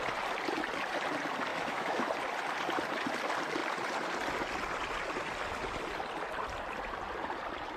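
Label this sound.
river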